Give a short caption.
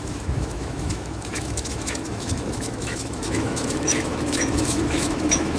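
Jagdterrier puppy trotting on a leash over paving stones: a patter of light ticks from its steps.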